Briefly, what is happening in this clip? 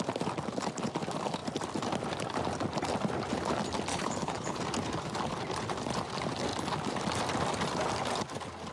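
Hooves of several horses walking, a dense run of overlapping clip-clops.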